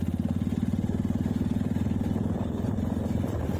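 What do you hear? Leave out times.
Motorcycle engine running at a steady speed while riding, with a fast, even exhaust pulse.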